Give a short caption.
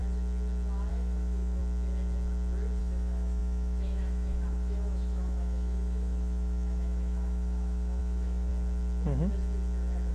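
Steady electrical mains hum from the recording chain, with faint, indistinct voices far from the microphone.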